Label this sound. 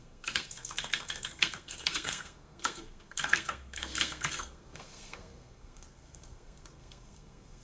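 computer keyboard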